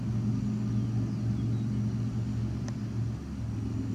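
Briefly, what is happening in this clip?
The four turbofan engines of a Boeing C-17 Globemaster III running at taxi power as it taxis after landing.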